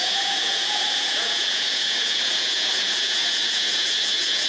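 Steady, high-pitched chorus of insects, with a faint quick pulsing at the top of the sound.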